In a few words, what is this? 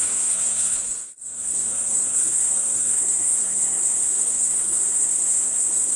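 insects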